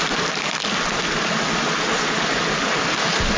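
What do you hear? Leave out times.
A steady, even rushing noise.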